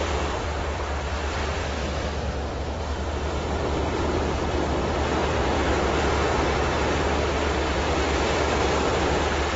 五結鄉季新村, Yilan County - Sound of the waves
Hot weather, In the beach, Sound of the waves
Zoom H6 MS+ Rode NT4
Yilan County, Taiwan, 29 July 2014, 10:53